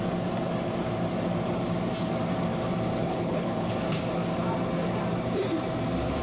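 MTR Tsuen Wan Line M-Train (Metro-Cammell electric multiple unit) at a station platform, its electrical equipment giving a steady hum made of several steady tones. The train starts to move off near the end.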